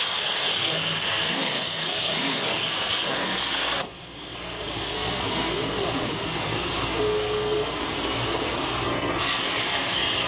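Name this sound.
plasma cutter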